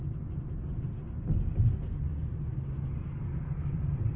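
Steady low rumble of a car's engine and tyres heard from inside the cabin while driving, with two brief thumps about one and a half seconds in.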